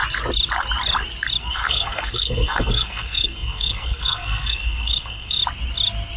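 Crickets chirping faintly at night, a steady high trill with an evenly repeating chirp about two or three times a second, with scattered faint rustles and clicks.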